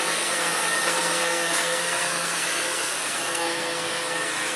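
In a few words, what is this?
truck engine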